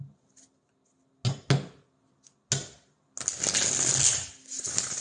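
A deck of tarot cards being shuffled: three sharp taps of the cards about a second and a half and nearly three seconds in, then a riffle shuffle, the cards whirring and rattling for about two seconds near the end.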